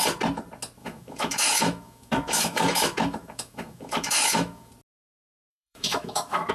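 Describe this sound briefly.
Hand ratchet with a 6 mm hex socket clicking in several short bursts as it backs off the bandsaw motor's mounting bolts to loosen the motor.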